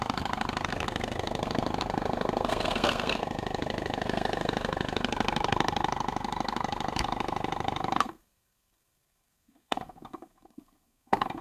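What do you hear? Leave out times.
Homemade free-piston Stirling engine running, its piston oscillating fast with a steady rapid mechanical rattle.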